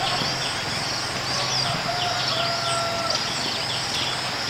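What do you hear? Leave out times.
Countryside ambience of birds calling.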